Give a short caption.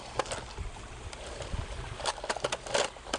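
Irregular crunching and knocking of ice chunks and plastic toy trucks being pushed through a frozen pond. A small waterfall runs steadily underneath.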